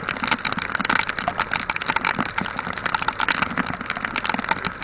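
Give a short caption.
Heavy rain beating down on the boat and the camera in a dense, steady crackle of drops, over the drone of the small outrigger boat's engine and wind rumbling on the microphone.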